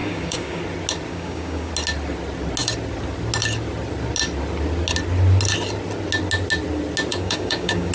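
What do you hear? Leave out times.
A metal knife stirring gouache paint in a glass bowl.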